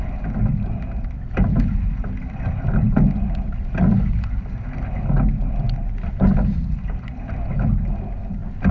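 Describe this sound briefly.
Rowing shell under way: water rushing past the hull and oar.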